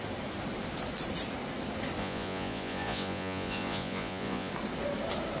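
Scattered light clinks and taps of kitchenware being handled, about ten short sharp clicks spread over a few seconds, the loudest about three seconds in.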